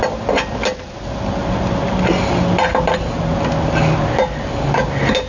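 Metal clinks and taps of a lug wrench's socket end being fitted onto the lug nuts of a steel wheel and turned, as the nuts are tightened one after another. A dozen or so separate sharp clinks come in small clusters near the start, in the middle and near the end.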